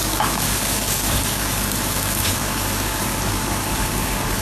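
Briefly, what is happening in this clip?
Brinjal (eggplant) and onions frying in a nonstick pan: a steady sizzle, with a spatula stirring and now and then knocking against the pan.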